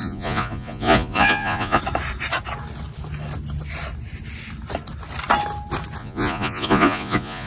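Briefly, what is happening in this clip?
Cutlery scraping and tapping on a dish as pie is served and eaten.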